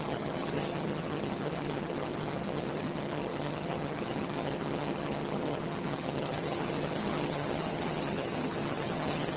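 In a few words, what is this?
waterfall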